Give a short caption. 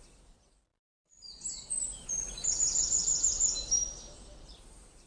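Looped birdsong recording.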